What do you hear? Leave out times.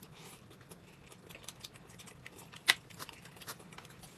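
A person eating quietly: chewing, with scattered light clicks and taps from tableware, over a faint steady hum.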